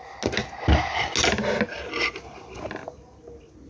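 Scissors snipping paper and paper being handled close to the microphone: a quick run of sharp clicks and rustles that dies away after about two seconds.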